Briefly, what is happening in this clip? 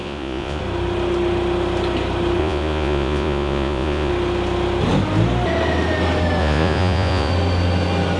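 Weidemann compact wheel loader's diesel engine running.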